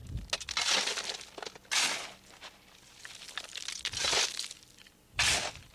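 Shovel scooping coal from a pile and tipping it into a bucket: about four scoops, each a short gritty rattle of coal lumps.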